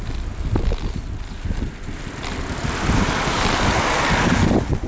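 Wind buffeting the microphone while cycling along a road, a steady low rumble with irregular thumps. A car passes in the middle, a hiss that swells and fades.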